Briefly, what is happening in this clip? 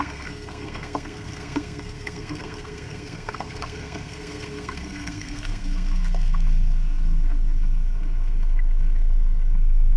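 Motorboat underway, water splashing and rushing along the hull, with a steady engine note.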